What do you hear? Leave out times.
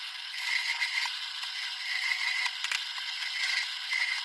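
Bench drill press boring into a pine board.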